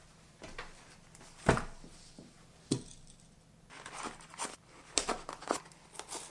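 Cardboard shipping box being opened: two sharp knocks in the first few seconds, then the scratch and rip of a pocket knife slitting the packing tape and crackly rustling as the cardboard flaps are pulled apart.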